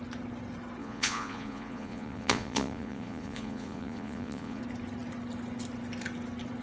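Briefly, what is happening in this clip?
Tomato sauce simmering in a skillet, a steady bubbling with small pops over a constant low hum.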